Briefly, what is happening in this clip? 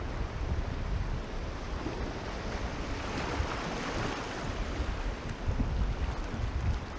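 Fast river current rushing over a shallow riffle around a canoe, with wind buffeting the microphone.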